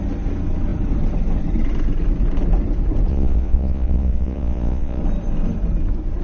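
Vehicle engine and road rumble heard from inside the cabin while driving along a dirt road, a steady low drone.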